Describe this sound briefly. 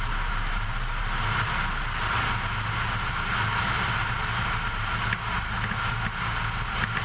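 Luscombe light airplane's piston engine and propeller running steadily in level flight, with rushing wind noise on the exterior-mounted microphone.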